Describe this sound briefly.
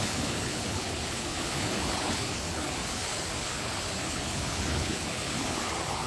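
High-pressure washer jet spraying a car's body panels and wheel arch.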